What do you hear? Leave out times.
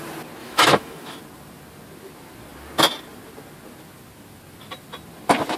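Short sharp clicks and taps of small metal connectors and a marking tool against an aluminium panel.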